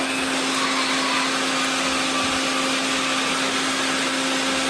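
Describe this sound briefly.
Many robot vacuums running at once: a steady whirring drone with a constant low hum, and a few faint knocks as the robots bump about.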